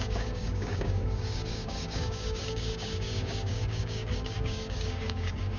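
Hand sanding of a shotgun part with sandpaper: quick, steady back-and-forth scratching strokes, several a second.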